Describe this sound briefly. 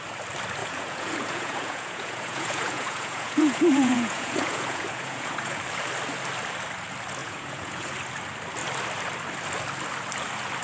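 Small waves lapping and washing up a pebbly freshwater shore in a steady wash.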